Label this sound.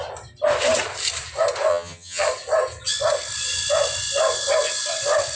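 dog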